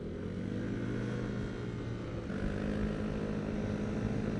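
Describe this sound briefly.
Yamaha scooter's single-cylinder engine pulling under throttle, with wind rushing past the rider.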